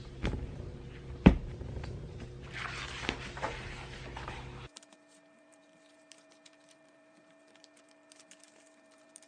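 Pages of a thick textbook being turned by hand, paper rustling, with one sharp knock about a second in as the book is handled. About halfway through it drops abruptly to a faint steady hum with small ticks.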